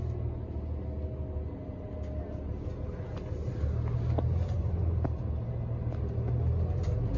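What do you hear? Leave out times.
Cabin noise inside a 2018 New Flyer XDE60 diesel-electric hybrid articulated bus under way: a steady low rumble of drivetrain and road, with a few sharp rattles and clicks.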